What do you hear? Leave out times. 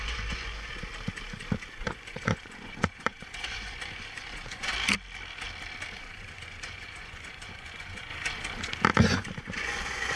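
Scattered knocks and clicks of gear being handled.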